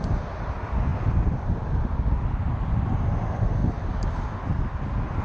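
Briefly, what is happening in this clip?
Wind buffeting the microphone of a camera on a moving bicycle, a steady low rushing, with cars passing on the adjacent highway in swells of road noise a few times.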